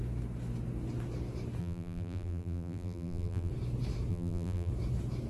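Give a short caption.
Steady low rumble with faint, roughly regular footsteps of someone walking on carpet tile.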